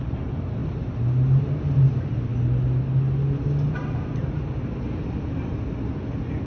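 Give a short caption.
Steady low rumble of a ship docking.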